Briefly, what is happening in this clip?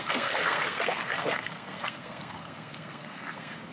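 Water splashing as a dog plunges into a pond.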